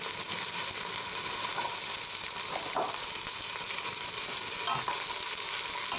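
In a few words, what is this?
frying onions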